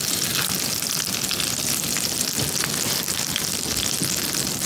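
Breaded sardines frying in foaming butter in a frying pan over high heat: a steady sizzle full of small pops and spits.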